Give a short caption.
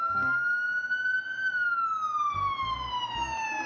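Ambulance siren on a slow wail.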